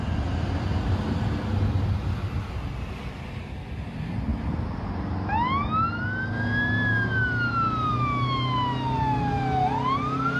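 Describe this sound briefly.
A fire truck's diesel engine runs as it pulls away.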